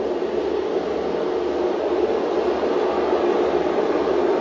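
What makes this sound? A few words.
storm soundscape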